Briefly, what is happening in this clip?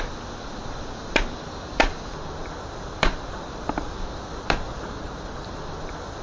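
Hard coconut shell being struck repeatedly to crack it open, about ten sharp knocks at uneven intervals. Later comes a steady scratchy rasp with fast fine ticking.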